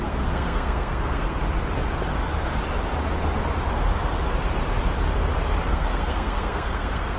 Kaunas, Lithuania, morning town
microphones in the open window of hotel. morning in the town
Kauno miesto savivaldybė, Kauno apskritis, Lietuva, 19 August, 08:00